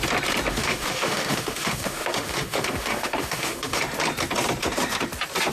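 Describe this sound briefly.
Hand screwdriver with a T30 Torx bit backing out the screws that hold the car's centre console trim, a quick run of clicks and light plastic knocks.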